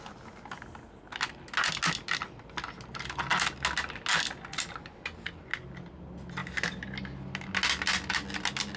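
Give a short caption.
Hard plastic parts of a vintage Powermaster Optimus Prime Transformers toy clicking, knocking and rattling as they are handled, folded and snapped together.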